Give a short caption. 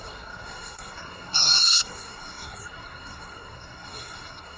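Bald eagles calling at their nest.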